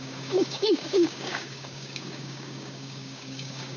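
Three short, faint calls from a farm animal about a second in, each dropping in pitch.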